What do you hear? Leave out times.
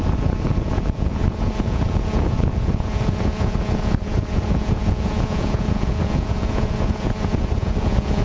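Electric motors and propellers of an FPV model aircraft running steadily, picked up by the onboard camera, with wind rushing over the microphone.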